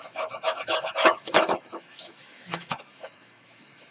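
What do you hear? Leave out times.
Bone folder rubbing paper strips down onto cardboard.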